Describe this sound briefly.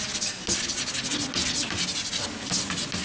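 Chalk writing on a chalkboard: quiet, irregular taps and scratchy strokes as a line of handwriting is written.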